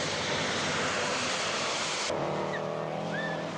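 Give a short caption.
Tatra rally truck running hard past at close range, a dense wash of engine and tyre noise.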